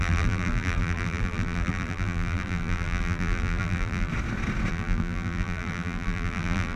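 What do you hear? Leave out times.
A 40-foot speedboat running at speed.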